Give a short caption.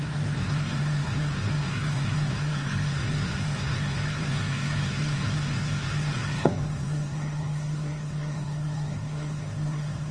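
Hot-air reflow station running.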